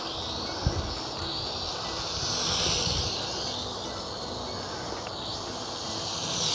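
High-pitched whine of a small toy quadcopter's motors and propellers in flight, its pitch rising and falling as it manoeuvres. It swells briefly about three seconds in and again near the end.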